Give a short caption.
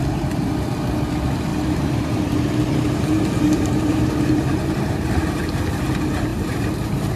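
Fendt 828 Vario tractor's six-cylinder diesel running steadily as it pulls a silage trailer past at close range.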